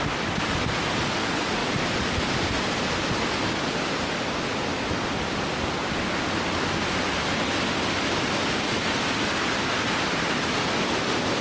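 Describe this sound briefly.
Hurricane-force wind rushing through tall trees as a steady roar of noise.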